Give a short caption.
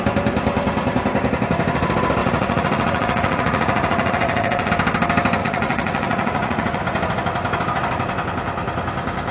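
Demolition machinery running with a fast, even knocking rhythm.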